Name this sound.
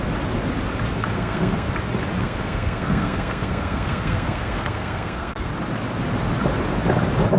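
thunderstorm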